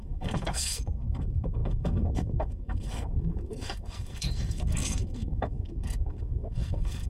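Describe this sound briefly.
Wind rumbling on the microphone aboard a small fishing boat at sea, with irregular short slaps and splashes of water against the hull.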